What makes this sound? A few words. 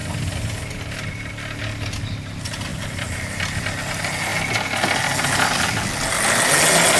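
quad bike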